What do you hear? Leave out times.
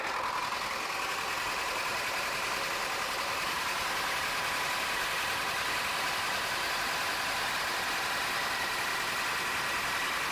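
Diesel engine of a Fortschritt E303 self-propelled mower running steadily just after being started, on a test run after its water pump was replaced.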